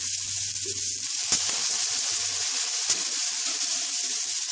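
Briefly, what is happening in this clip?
Water sprinkled onto a hot, oiled nonstick tawa sizzling.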